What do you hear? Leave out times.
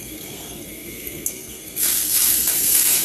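Wooden spoon stirring and scraping fried rice in a nonstick pot, with a frying hiss that swells and fades in stretches and a few sharp knocks of the spoon against the pot.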